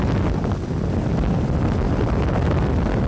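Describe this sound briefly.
Steady wind rumble on the microphone from a motorcycle moving at highway speed, with the bike's running noise and road noise underneath.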